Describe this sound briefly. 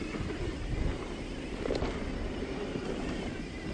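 Mountain bike riding fast down a dry dirt trail: a steady rush of tyre noise and wind rumble on the camera mic, broken by several sharp knocks and rattles from the bike as it hits bumps.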